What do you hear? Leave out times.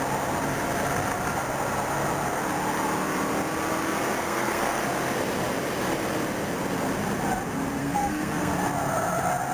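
Mercedes CLK DTM's V8 engine heard from inside the car while lapping a race track hard, its pitch climbing under acceleration and falling off on lifts and downshifts several times.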